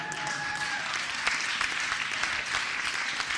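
Audience applause, building about half a second in and then holding steady, with a short held high tone over it near the start.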